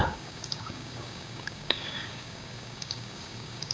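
About four faint, widely spaced clicks from a computer's mouse and keys, the sharpest about two seconds in, over low room tone.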